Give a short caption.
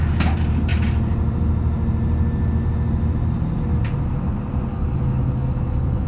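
Isuzu Journey J (KK-MJ26HF) small route bus driving, heard from inside the cabin.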